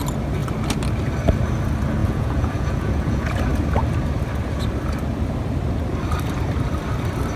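Steady low rumble of river water around a boat at night, with a few light clicks and one sharper knock about a second in.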